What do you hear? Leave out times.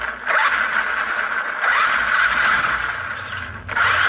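Traxxas Stampede 4x4 VXL's brushless motor and drivetrain spinning the wheels in the air under throttle: a few faint clicks.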